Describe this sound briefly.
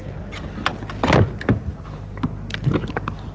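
Handling noise: a run of knocks, clicks and rustles, as of a microphone or camera being picked up and moved.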